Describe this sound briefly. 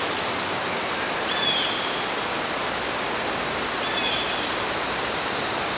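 Steady high-pitched chorus of insects such as crickets.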